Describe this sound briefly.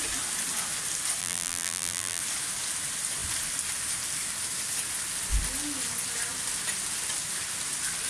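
Small hailstones and rain falling steadily on concrete paving slabs and gravel, a dense even hiss of many tiny impacts.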